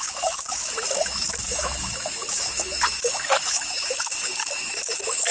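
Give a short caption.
Ballpoint pen scratching on paper in quick, short, irregular hatching strokes, with a faint steady high whine behind it.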